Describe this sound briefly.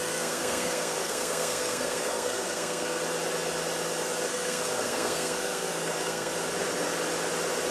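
Pressure washer spraying water onto a truck's body: a loud, steady hiss of the jet with a faint steady hum underneath.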